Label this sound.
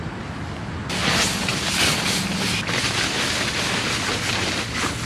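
engine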